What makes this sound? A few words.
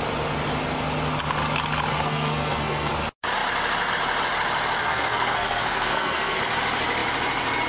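engine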